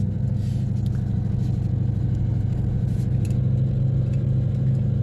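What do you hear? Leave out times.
Pickup truck engine running slowly under load in four-wheel drive, heard from inside the cab, hauling a heavy load of lumber up a grass track.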